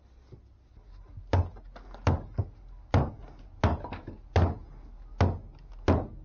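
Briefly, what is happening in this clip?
Kings County camp axe chopping into a hard, knotty log for kindling.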